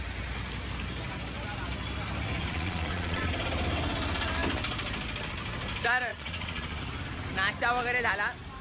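Busy street traffic: motor scooter and auto-rickshaw engines running close by as a steady, loud din of noise.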